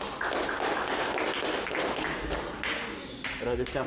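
Hands slapping together in quick, irregular high-fives and claps as a line of people exchange hand slaps, with voices in the background.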